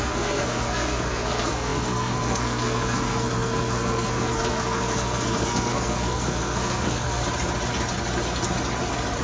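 Reef aquarium equipment running: a steady pump hum under the constant gurgle and rush of circulating water.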